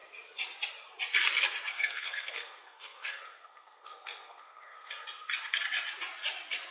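A wooden stick poked and worked into gritty potting mix of culture soil and fine decomposed-granite grit, the grains crunching and scratching in quick crackly spells with a couple of short pauses. The stick is settling the mix down among the roots of a newly planted succulent.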